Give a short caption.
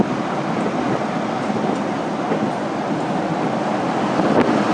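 Diesel-hauled passenger train running, heard from an open carriage window.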